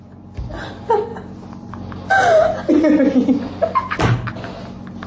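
Two women laughing, loudest about two seconds in. There is a sharp knock at the start and another about four seconds in.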